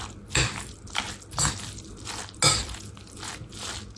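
Metal spoon stirring a mayonnaise-dressed beetroot salad in a glass bowl, with sharp clinks of the spoon against the glass, loudest about half a second in and again about two and a half seconds in.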